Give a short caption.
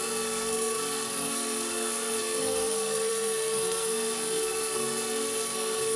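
Small DC-motor pump of a homemade mini air conditioner running with a steady, high-pitched whine.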